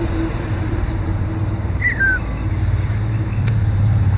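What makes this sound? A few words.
traffic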